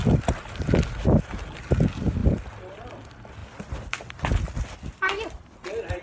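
Handling noise from a phone jostled against clothing: irregular thumps and rubbing, a sharp knock about four and a half seconds in, and brief snatches of voices.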